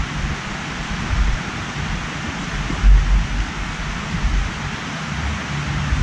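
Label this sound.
wind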